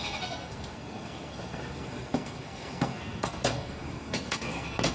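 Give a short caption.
A butcher's knife striking a wooden log chopping block while cutting goat meat: irregular sharp knocks.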